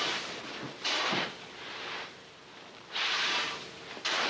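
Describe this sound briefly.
A shovel scooping grain from a heap and tipping it into a sack.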